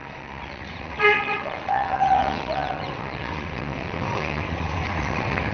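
A rooster crowing once, starting about a second in and lasting just under two seconds, over a low steady hum that grows louder toward the end.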